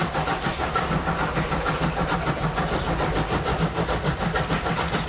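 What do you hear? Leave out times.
Steam locomotive working a passenger train, its exhaust beats coming in rapid succession and growing louder as it approaches.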